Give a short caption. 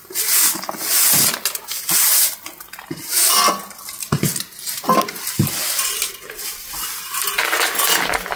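Bundled straw broom sweeping a concrete floor.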